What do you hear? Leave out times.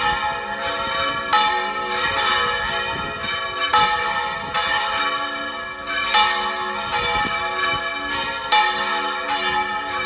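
Three church bells (182, 319 and 512 kg) swung full circle in Valencian volteig style. Their strokes overlap in a continuous, irregular peal, each strike renewing the ringing. Wind rumbles on the microphone underneath.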